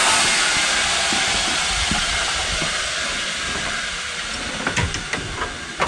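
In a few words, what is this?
toolbox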